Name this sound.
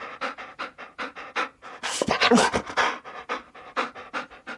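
dog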